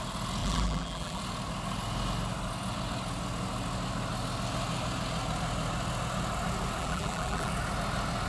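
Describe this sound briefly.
Leopard 2 tank's V12 diesel engine running heavily as the tank drives up a ramp out of the water.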